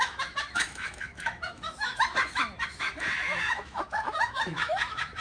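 Pug eating noodles: rapid wet smacking and chewing clicks, mixed with short grunting sounds.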